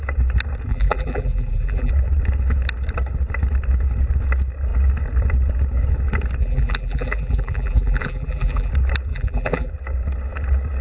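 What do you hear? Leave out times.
Wind buffeting a mountain-bike action camera's microphone at riding speed: a heavy low rumble, broken by scattered sharp clicks and knocks as the bike and camera mount rattle over a rough, rooty dirt trail.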